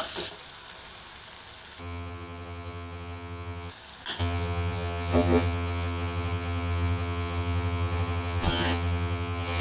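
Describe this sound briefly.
Chopped onions and vegetables frying in oil in a stainless steel kadai, sizzling steadily while a metal spoon stirs and scrapes against the pan with light clinks.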